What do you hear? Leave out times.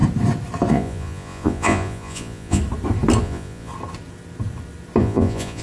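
Handling a long metal bar clamp against a pair of doweled wooden boards on a wooden workbench: a string of sharp knocks and metallic clinks.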